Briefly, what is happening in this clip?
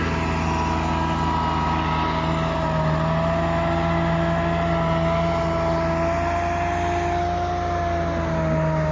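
Massey Ferguson 385 tractor's diesel engine running hard and labouring under the load of an overloaded trolley.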